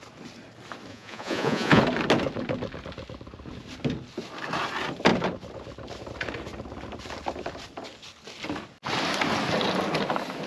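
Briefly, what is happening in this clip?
Plastic kayak hull knocking and scraping with a few loud thuds as it is slid out of a pickup truck bed.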